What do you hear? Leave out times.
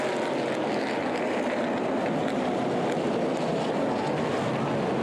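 A pack of street stock race cars running hard around a short oval, several engines at once.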